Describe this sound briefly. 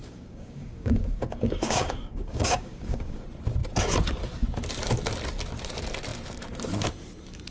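Plastic wrapping and foil card packs crinkling and tearing in short, irregular bursts as a sealed hobby box of trading cards is opened and its packs are taken out.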